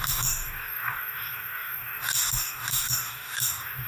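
Computer mouse clicking: about nine faint, sharp clicks scattered irregularly, several in quick pairs as a button is pressed and released.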